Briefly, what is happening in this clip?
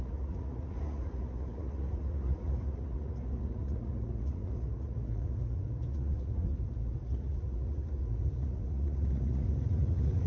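1966 Chevrolet Chevelle driving, heard from inside the cabin: its engine gives a steady low drone over road noise.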